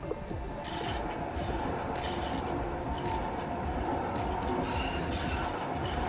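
Electric light rail train passing at close range, its steel wheels rumbling and hissing on the rails. The noise swells about half a second in and stays loud.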